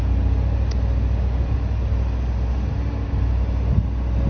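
Volvo crawler excavator's diesel engine running steadily with a low drone as the machine works its boom, with some rattling near the end.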